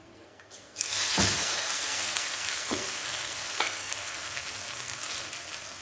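A slice of bread soaked in egg and milk sizzling in hot oil in a non-stick frying pan. The sizzle starts suddenly about half a second in as the slice goes into the pan, with a few crackles, then slowly dies down.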